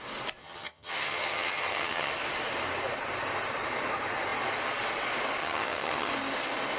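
Steady city street noise with a brief drop-out about half a second in.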